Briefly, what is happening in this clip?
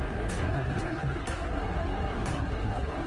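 Steady wind and road rumble from riding a bicycle on asphalt, picked up by a handlebar-mounted camera.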